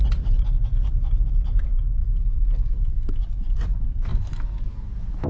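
A small Chihuapoo dog panting in a van's cabin over the low rumble of the engine; the sound cuts off abruptly near the end.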